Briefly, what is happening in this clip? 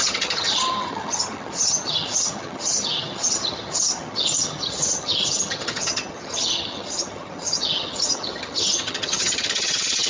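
Eurasian tree sparrow nestlings begging as a parent feeds them at the nest box.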